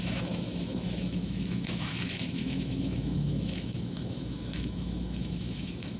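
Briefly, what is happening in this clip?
Close-up hands handling hair during styling: soft rustling of hair with a few scattered light clicks and taps.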